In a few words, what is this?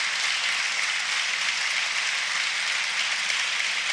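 applause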